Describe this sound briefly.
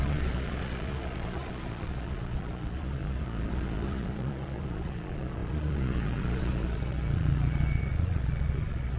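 City street traffic: motorbikes and cars running past.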